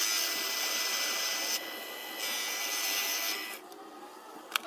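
Proxxon mini lathe turning a rebar steel shaft: a high hissing cutting noise over a steady thin motor whine. The cut eases for a moment about two seconds in and stops near four seconds, followed by a few light clicks.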